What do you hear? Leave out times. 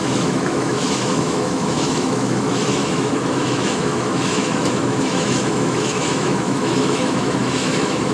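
Steady roar of a gas burner under a large iron kadhai, with the grainy mixture in it sizzling and bubbling.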